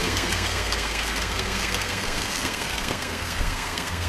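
Model train, three GP30 diesel models pulling freight cars, running on its track: a steady rushing rattle of wheels on rails over a low steady hum, with one small click about two-thirds through.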